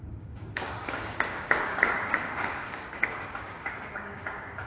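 Audience applauding, beginning about a second in and dying away near the end.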